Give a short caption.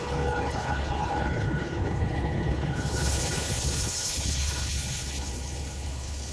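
Air seeder outfit running: a steady low drone from the tractor and the Bourgault air cart, with a whine in several tones.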